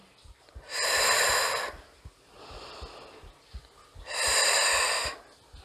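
A woman's loud, breathy exhalations, two of them about three and a half seconds apart and each about a second long, with a softer inhale between. This is paced exercise breathing, breathing out on each leg lift and in on the way down.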